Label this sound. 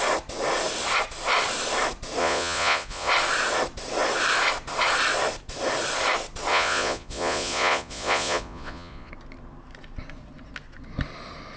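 airbrush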